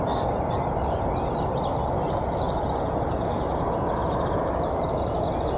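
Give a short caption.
Steady low outdoor background noise.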